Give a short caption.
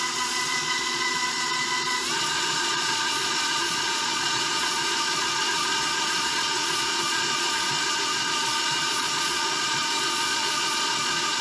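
KitchenAid stand mixer's motor and gears running steadily with a whine, its dough hook working pie crust dough.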